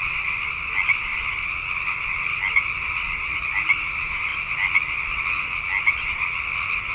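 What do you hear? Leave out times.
A dense chorus of Pacific tree frogs (Pacific chorus frogs), many calling at once. Their short, overlapping calls merge into a steady, continuous din.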